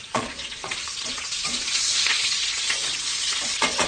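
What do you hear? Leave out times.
Beef köfte and green pepper pieces sizzling in hot foaming butter in a stainless steel frying pan, stirred with a wooden spoon.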